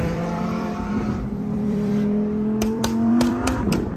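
Lamborghini engine pulling under acceleration, its note rising steadily for about three and a half seconds. A few sharp cracks come about three seconds in, and the note drops back near the end as the revs fall.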